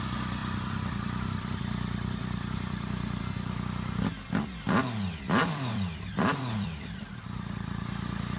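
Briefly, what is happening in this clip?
Triumph Tiger three-cylinder motorcycle engine idling steadily through a Delkevic carbon-fibre slip-on silencer.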